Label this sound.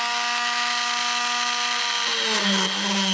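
rotary tool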